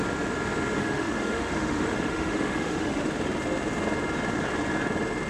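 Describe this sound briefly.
Cockpit noise of an Aérospatiale Gazelle helicopter in flight on its landing approach: the Turbomeca Astazou turboshaft's steady high whine over the rotor's constant rumble, heard from inside the cabin.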